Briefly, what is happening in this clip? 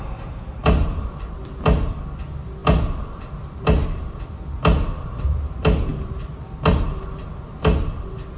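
Clock ticking in the dance's soundtrack.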